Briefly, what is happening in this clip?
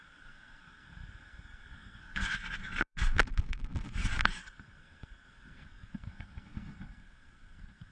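Shallow rocky creek running over stones: a steady rush of water.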